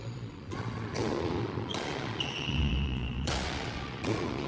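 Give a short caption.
Badminton rally: rackets strike the shuttlecock in a series of sharp hits, mixed with short high squeaks of shoes on the court floor.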